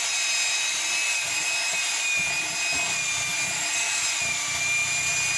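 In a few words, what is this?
hand mixer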